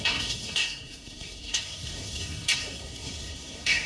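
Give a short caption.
Two metal spatulas clanging and scraping on a large flat griddle as chowmein is stirred and tossed, with frying sizzle underneath.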